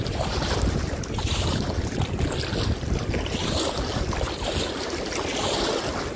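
Wind buffeting the microphone in a steady low rumble, with river water lapping and splashing against a kayak in soft washes about once a second.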